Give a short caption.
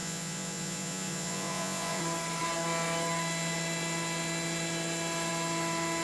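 Haas CNC vertical mill's end mill cutting a solid aluminum block.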